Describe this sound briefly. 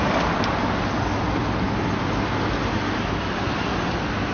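Steady city road traffic.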